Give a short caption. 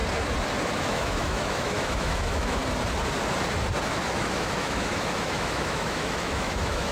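Steady rushing of a rocky mountain river, its water running white over stones and rapids.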